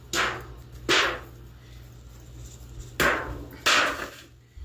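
Hands working dry barbecue rub onto a raw brisket on a wooden cutting board: four short, sharp swishing strokes in two pairs, the first pair early and the second about three seconds in.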